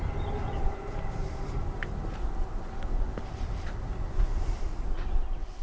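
Wind rumbling on the microphone outdoors, with a faint steady mechanical hum underneath.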